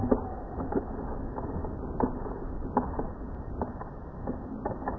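Irregular sharp clicks and taps from birds landing on the perches and pecking seed at a plastic tube feeder, over a steady low rumble.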